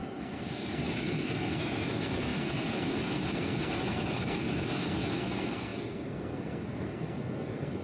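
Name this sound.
ambient noise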